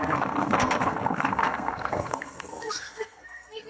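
Wire shopping cart rattling and clattering as it is pushed fast over a hard store floor, its wheels and basket giving a dense run of clicks that eases off about three seconds in. Faint voices follow near the end.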